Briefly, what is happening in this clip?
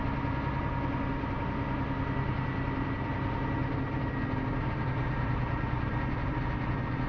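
Vehicle engine running steadily, heard from inside the cab.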